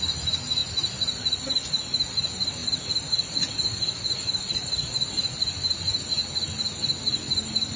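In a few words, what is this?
insect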